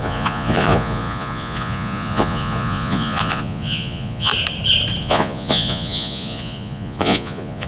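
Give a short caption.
A blue land crab (guaiamum) working at a mango it holds in its claws: scattered sharp clicks and scrapes.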